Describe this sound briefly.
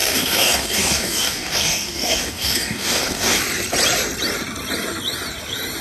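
ARRMA Big Rock 6S RC monster truck's brushless electric motor whining up and down in pitch as it revs, with tires spinning and spraying dirt.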